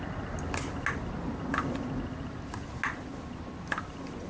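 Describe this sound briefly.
Scattered sharp clicks, about a dozen at uneven intervals, from a handheld infrared thermometer being triggered and handled.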